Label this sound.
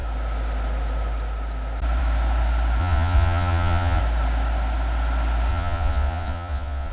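ticking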